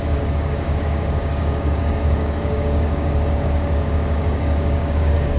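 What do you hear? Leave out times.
Garbage truck working its route: the engine runs steadily.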